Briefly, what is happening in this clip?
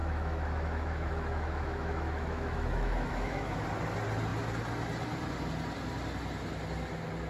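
KiHa 48 diesel railcar engines running as the train moves slowly along the platform.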